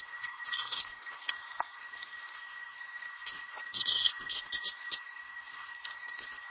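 Potting soil crumbling and rustling as hands lift an African violet and its root ball out of a plastic pot, in two short crackly bursts about half a second in and about three and a half seconds in, with scattered small ticks of soil and plastic between.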